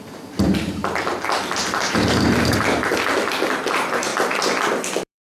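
Audience applauding, starting suddenly about half a second in and cutting off abruptly near the end.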